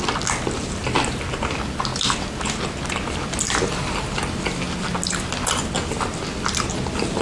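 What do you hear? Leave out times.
Close-miked biting and chewing of crispy fried chicken coated in chilli sambal: a steady run of crunching and crackling mouth sounds.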